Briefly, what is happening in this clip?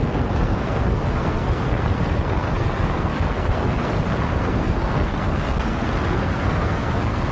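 Wind buffeting the microphone of a camera on a moving jeep, with the jeep's running noise underneath: a steady, loud rush and rumble.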